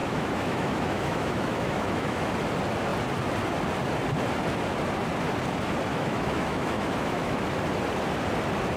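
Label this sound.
river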